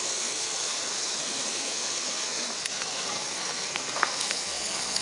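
Steady outdoor background hiss, with a thin high buzz for about a second near the end and a couple of faint ticks in the middle.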